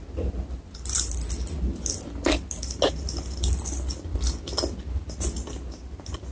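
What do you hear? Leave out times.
Close-miked chewing and biting of soft-cooked spicy chicken feet, with irregular sharp wet clicks from the mouth.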